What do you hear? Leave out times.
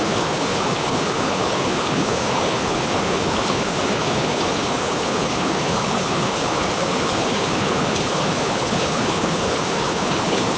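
Steady rainfall: an even hiss with many fine drop ticks, no change in strength.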